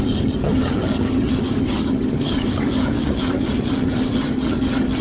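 Wooden rolling pin rolling over laminated puff pastry dough on a floured wooden board: a soft, repeated rubbing rasp, with a single knock a little over half a second in. A steady low hum runs underneath.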